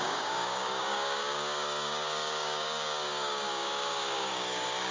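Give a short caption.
V8 engine of a super modified 2WD pulling truck at full throttle while it drags the weight-transfer sled.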